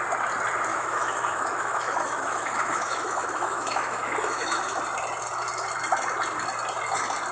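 Heavy rain pouring steadily and splashing onto a wet concrete floor.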